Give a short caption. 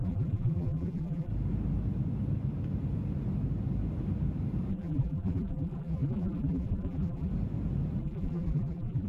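Steady low rumble of a Boeing 737's engines and airflow, heard inside the passenger cabin on final approach.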